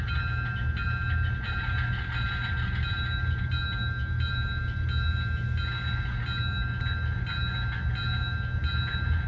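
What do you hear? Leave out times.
HO scale Atlas ALCO diesel locomotive's factory sound decoder playing a diesel engine running steadily.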